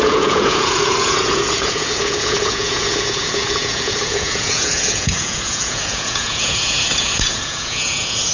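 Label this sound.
liquid nitrogen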